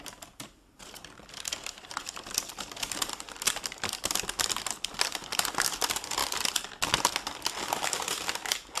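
Tissue paper crinkling and rustling as it is handled and folded back, a dense run of small crackles with a brief lull about half a second in.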